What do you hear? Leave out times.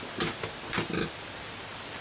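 Domestic pig eating rice mash from a hand.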